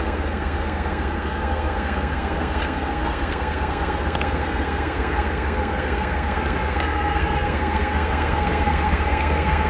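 Diesel train approaching, its low rumble growing steadily louder, with a steady high whine and a few faint clicks.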